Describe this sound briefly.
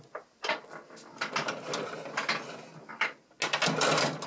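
Rod-hockey clatter from a Gretzky table hockey game.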